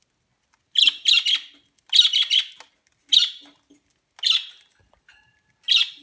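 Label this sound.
budgie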